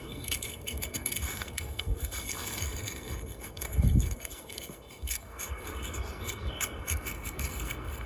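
Utility knife blade slitting the belly skin of a Chinook salmon: a faint run of small scratching, ticking cuts, with a soft low thump about three and a half seconds in.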